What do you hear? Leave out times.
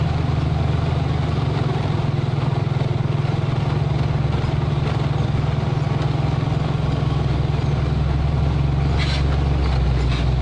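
Mitsubishi Fuso 220 PS self-loader truck's diesel engine running steadily under way on a dirt road.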